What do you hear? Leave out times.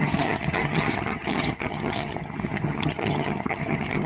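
Footsteps crunching in packed snow, a dense irregular run of crunches, with a dog panting close by.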